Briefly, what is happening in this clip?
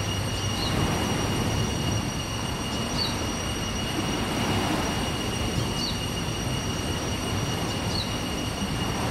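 Beach ambience.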